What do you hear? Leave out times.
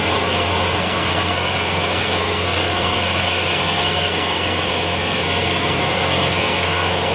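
Tow-behind wood chipper's engine running steadily at full power while the machine is jammed with a tree, so no wood is being chipped.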